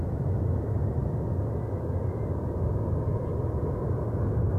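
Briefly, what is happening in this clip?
Jet airliner engines running at a distance: a steady low rumble.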